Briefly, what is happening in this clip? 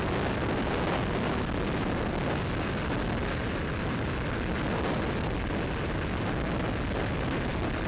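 Steady wind rush over the microphone of a moving motorcycle, mixed with engine and road noise, loud and heaviest in the low end.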